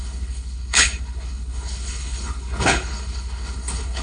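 Two light knocks, about a second in and again near three seconds, as model railway buildings are handled on a wooden table, over a steady low hum.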